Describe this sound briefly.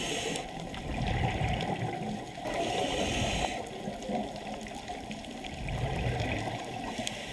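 Muffled underwater noise heard through a camera housing.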